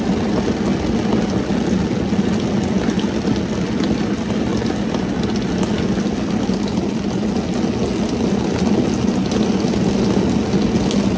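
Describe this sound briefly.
Steady rain falling on a car's windscreen and roof, heard from inside the cabin as a dull low drumming with scattered light drop ticks.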